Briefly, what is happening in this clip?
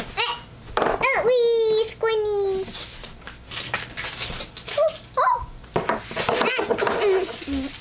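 A child's wordless vocal sounds and exclamations, with scattered clicks and rustles of a plastic toy capsule being handled and opened.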